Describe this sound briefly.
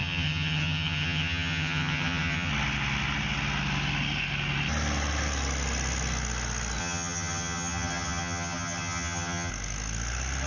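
Mahindra tractors' diesel engines labouring under heavy load, revving up and falling back several times as they strain to drag a soil-loaded trolley that is bogged in soft ground.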